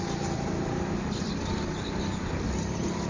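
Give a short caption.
Go-kart running steadily at speed on an indoor track, its motor hum and wheel noise picked up by a camera mounted on the kart.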